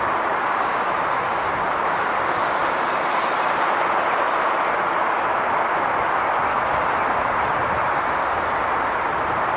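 Steady rushing noise of distant road traffic, with a few faint, short, high chirps from small birds over it.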